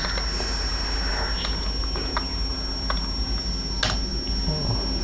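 Computer keyboard typing: a handful of scattered key clicks, one louder about four seconds in. Under it runs a steady electrical hum with a thin high whine.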